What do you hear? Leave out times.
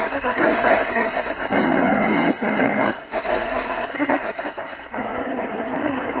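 Radio hiss and static, loud and steady with a buzzing hum through it. The sound shifts abruptly several times, as when a radio is being tuned between stations.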